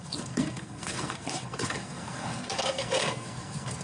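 Irregular clicks, taps and rustles inside a car cabin, over a low steady hum.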